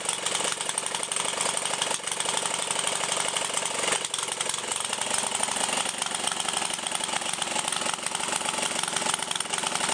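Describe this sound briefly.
JAP 2A single-cylinder four-stroke petrol stationary engine running steadily, just after being pull-started with its rope.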